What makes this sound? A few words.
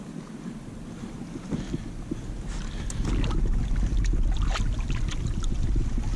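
fish splashing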